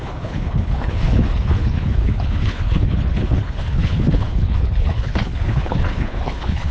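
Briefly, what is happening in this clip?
Wind buffeting the microphone, under splashing and sloshing water as a person wades through shallows towing a kayak.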